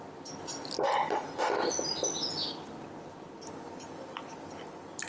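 Serving spoon and fork scraping an aluminium frying pan and lifting soft, oily pepper strips onto a plate. Two short clatters come about a half and one and a half seconds in, followed by a few soft clicks.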